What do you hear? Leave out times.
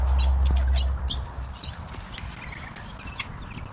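Pruned branches rustling and crackling as they are carried over grass.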